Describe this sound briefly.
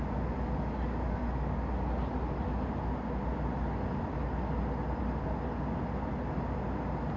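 Airliner cabin noise in cruise: a steady, even rush of engines and airflow heard from inside the cabin, heaviest in the low end, with a faint steady hum.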